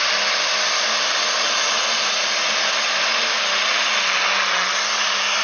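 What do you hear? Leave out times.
Light super stock pulling tractor's turbocharged diesel engine running wide open under load during a pull: a loud, unbroken roar.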